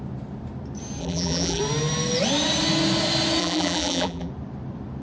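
Cordless drill working overhead in the ceiling framing. Its motor whine rises in pitch as the trigger is squeezed, holds steady for a couple of seconds, then stops abruptly.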